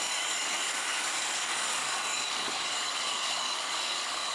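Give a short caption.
Battery-powered streetcars on city street track.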